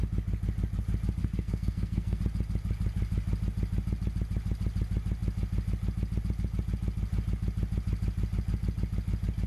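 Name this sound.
motorcycle engine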